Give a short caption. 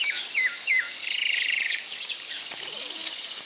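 Several small birds calling. A fast, even series of pulsed notes comes first.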